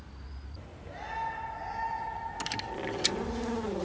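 A steady buzzing tone sets in about a second in and holds, with lower wavering tones rising and falling beneath it and two sharp clicks in the second half.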